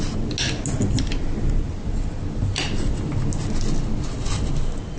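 A blade cutting a slit through a scrapbook page: short scratchy cuts and clicks, a quick cluster in the first second and a sharper one near the middle.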